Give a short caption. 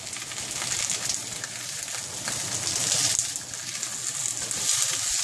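Napa cabbage sizzling steadily as it stir-fries in hot oil in a cast-iron skillet.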